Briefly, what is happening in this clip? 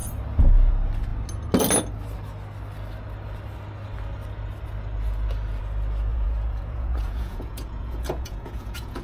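Volvo FH truck engine running with a steady low hum that swells at times, broken by a handful of sharp knocks and clunks.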